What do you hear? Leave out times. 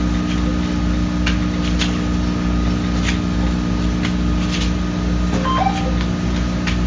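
Steady low mechanical hum with a faint high whine, with soft irregular taps and clicks scattered through it.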